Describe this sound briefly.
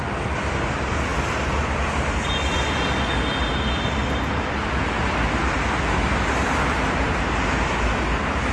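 Steady city street traffic noise.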